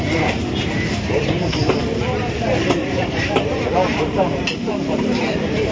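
A heavy knife striking through fish onto a wooden chopping block, sharp knocks roughly once a second, as a small grouper is scored. Background voices run throughout.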